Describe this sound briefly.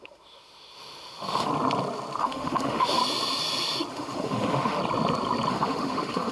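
Underwater sound of a scuba diver's breathing: long stretches of bubbling exhaled air from the regulator, with short hisses between them.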